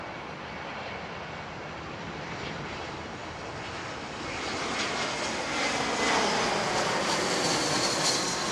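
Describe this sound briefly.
Airbus A320 twin jet engines at approach power as the airliner passes low overhead on final approach.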